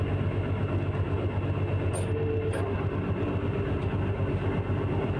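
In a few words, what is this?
boat engine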